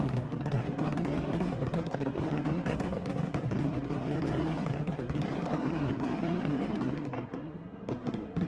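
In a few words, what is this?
fireworks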